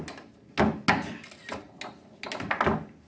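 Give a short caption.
Foosball being played.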